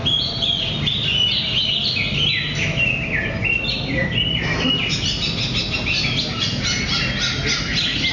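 Several caged green leafbirds (cucak ijo) singing at once in competition, a dense, overlapping run of quick chattering and whistled phrases that grows busier about halfway through, over a steady low hum.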